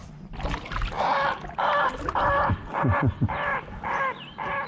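A large bird calling close by: a loud series of harsh, honking calls, about two a second, beginning a little over half a second in.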